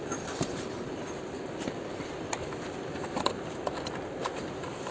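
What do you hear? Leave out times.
Scattered light clicks and taps of a hand tool and plastic motorcycle fairing panels being worked loose, irregularly spaced, over steady background noise.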